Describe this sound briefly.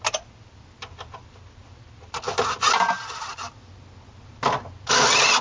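Hand tools working on the steel chain-case cover of a Bobcat 743 skid steer: scattered clinks, taps and scrapes of metal on metal, with a few longer scraping noises.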